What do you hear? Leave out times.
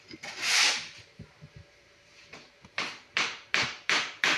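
A shovel scraping and raking sand-cement mix in the mold tray of a concrete-block press.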